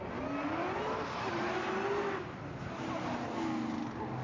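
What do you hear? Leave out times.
Ford Mustang SVT Cobra's 4.6-litre DOHC V8, fitted with a wet nitrous kit, revving and accelerating hard, its pitch climbing in several rising sweeps.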